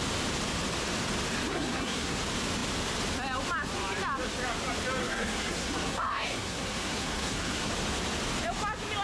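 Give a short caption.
A small waterfall pouring into a rock pool, with the water churning in the pool. It is heard up close at water level as a loud, steady rush.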